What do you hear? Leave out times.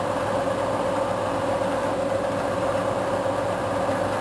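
A 1995 Bridgeport V2XT CNC vertical machining center running under power: a steady mechanical hum with one constant whine, unchanging in pitch and level.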